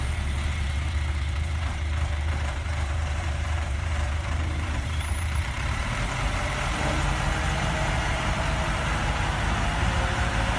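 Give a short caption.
A dump truck's diesel engine runs steadily while its hydraulic bed raises to tip a load of sand.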